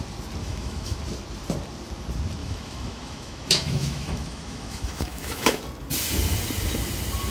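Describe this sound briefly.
Tobu 10000 series electric train heard from inside the car while running: a steady low rumble of wheels on rail.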